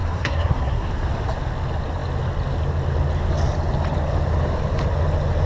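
Jeep Wrangler Unlimited JK engine running low and steady as the Jeep creeps slowly forward over rough ground toward the creek.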